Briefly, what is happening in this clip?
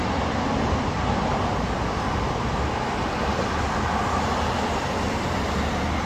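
Steady road traffic noise, an even rumble and hiss of passing vehicles.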